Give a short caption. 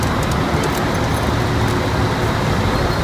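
Outdoor street ambience: a steady low rumble of vehicles and engines.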